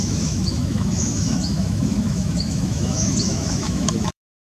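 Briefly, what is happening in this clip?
Outdoor ambience.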